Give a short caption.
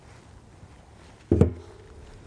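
Handling sounds from a Calico M900 9mm carbine being worked by hand: a light click.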